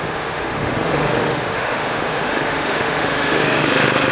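Street traffic: a motor vehicle's engine drones steadily close by, swelling louder towards the end as it comes nearer.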